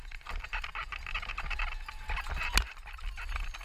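Santa Cruz Nomad mountain bike clattering and rattling over rough, rocky trail at speed, with wind buffeting the camera microphone as a constant low rumble. A single sharp knock comes about three quarters of the way in.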